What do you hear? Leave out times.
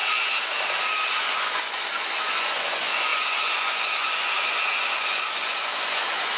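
Bandsaw running steadily at full speed: a loud hiss with one high, steady motor whine.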